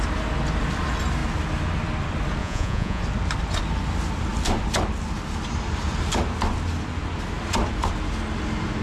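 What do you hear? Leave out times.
Steady low rumble of passing street traffic.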